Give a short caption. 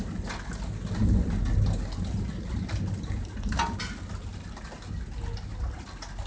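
Thunder rumbling.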